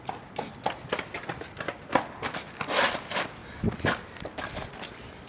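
Running footsteps on brick pavement: a string of quick, uneven steps, with a brief scuff a little past the middle and two dull thumps soon after.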